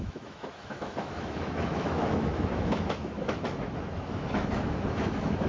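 Narrow-gauge steam train running, heard from on board: a steady rumble and rush of running noise with irregular sharp clicks from the wheels on the rails.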